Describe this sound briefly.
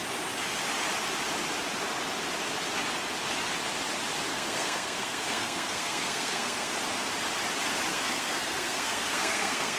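Steady rushing noise with a faint steady hum underneath.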